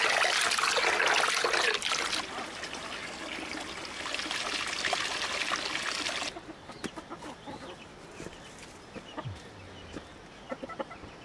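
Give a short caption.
Water running from a pipe spout into a plastic bucket as rice is rinsed by hand.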